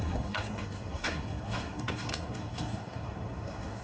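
A few faint, irregular footsteps and knocks on the plywood floor of an enclosed car trailer, over a low background rumble.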